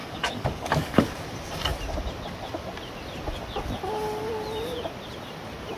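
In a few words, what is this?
animal calls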